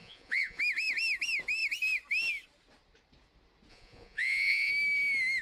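A person whistling loudly: a quick run of about eight short whistles, each rising and falling in pitch, then after a pause one long held whistle that creeps up slightly in pitch and cuts off at the end.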